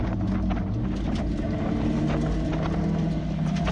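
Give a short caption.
Mazda Miata four-cylinder engine driven hard on a race track, heard from inside the open cockpit with wind noise.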